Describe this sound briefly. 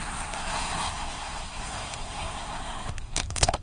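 Metal ice-cream scoop scraping and cutting through packed fine sand, a soft gritty crunching and rustling.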